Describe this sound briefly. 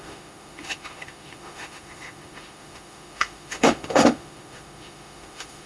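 Small clicks, taps and scrapes of a screwdriver working the screws of a plastic lampholder and of plastic wiring devices being handled, with a few sharper plastic knocks.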